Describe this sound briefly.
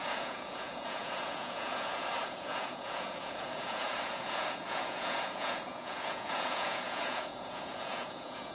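Handheld butane torch flame hissing steadily as it heats the banger of a dab rig.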